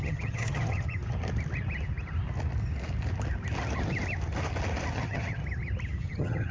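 A flock of fowl calling steadily as they are fed grain: a long string of short, quick calls, several a second, with a brief lower-pitched sound near the end.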